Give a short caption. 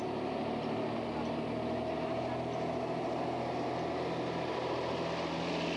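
Motor vehicle engines running, their pitch drifting slowly up and down, with the sound changing abruptly a few times.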